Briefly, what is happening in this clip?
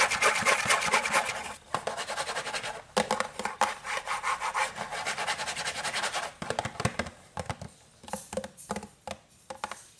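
Fingernails scratching a cardboard toothpaste box: two long runs of fast scratching strokes.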